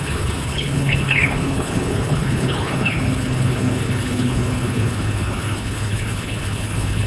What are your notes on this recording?
Bird calls, Cicadas sound, Traffic Sound, Zoom H2n MS+XY